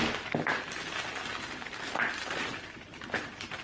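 Plastic produce bags crinkling as baby carrots are taken out and set down on a cutting board, with a few sharp taps scattered through the rustling.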